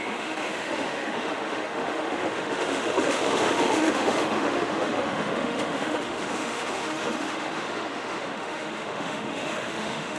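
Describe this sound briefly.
Double-stack container well cars of an intermodal freight train rolling past at close range.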